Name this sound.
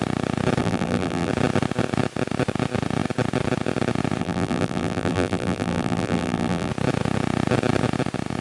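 car engine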